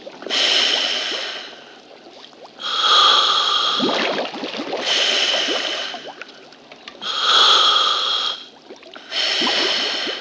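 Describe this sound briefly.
A person breathing slowly and heavily, close up.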